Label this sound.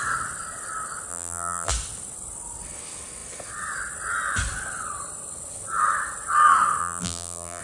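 crow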